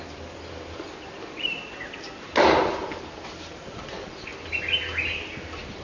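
A single sharp crack about two and a half seconds in, fading quickly, with faint bird chirps shortly before and after it.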